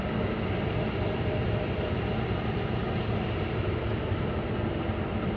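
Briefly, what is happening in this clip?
A diesel-electric locomotive engine idling, heard from inside its cab: a loud, steady drone with no change in speed.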